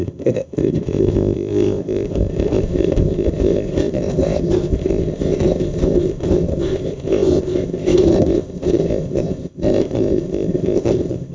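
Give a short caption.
Fingernails scratching and rubbing a microphone's foam windscreen right against the capsule: a dense, muffled, bass-heavy scratching, nearly unbroken.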